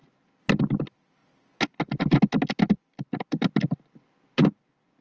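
Computer keyboard typing in irregular bursts of quick keystrokes, the longest a fast run of about a dozen keys lasting about a second near the middle, as a word is typed and corrected.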